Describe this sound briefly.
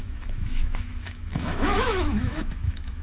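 Handling noise from a full-grain leather one-piece motorcycle suit on a hanger: rustling and scraping with scattered clicks.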